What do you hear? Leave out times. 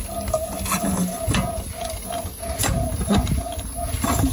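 Metal clanks as the cast-iron front firebox door of a half-scale Case steam traction engine is unlatched and swung open.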